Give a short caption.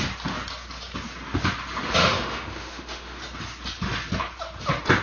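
Labrador Retriever puppies suckling from their standing mother.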